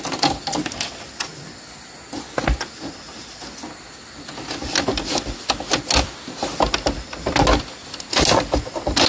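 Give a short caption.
Split bamboo strips clattering and knocking against one another as they are laid and woven over and under into a flat bamboo mat: irregular clusters of light, dry taps and rattles with short pauses. A faint steady high tone runs underneath.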